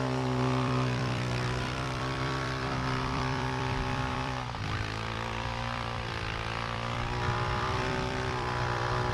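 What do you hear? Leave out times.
Four-wheeler (ATV) engine running steadily as it tows a sled through snow.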